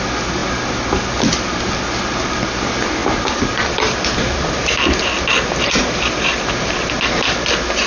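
Light, irregular clicks and taps of kittens' paws and claws skittering on a hardwood floor over a steady hiss, the sharpest tap about five and a half seconds in.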